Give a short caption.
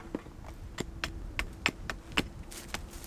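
Hatchet chopping a wooden branch: a string of sharp, irregular knocks, about a dozen.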